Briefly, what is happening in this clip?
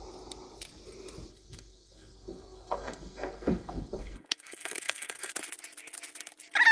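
Hands handling metal pipe fittings, a clear braided hose and steel hose clamps, making scattered light clicks, taps and rattles.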